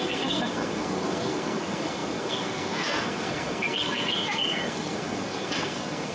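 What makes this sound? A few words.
animal chirps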